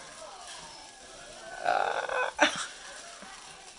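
A woman's strained, wheezy breath as she winces, pulling a peel-off face mask off her skin, with a short sharp sound a little past halfway.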